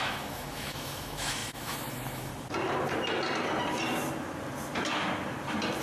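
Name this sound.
mop bucket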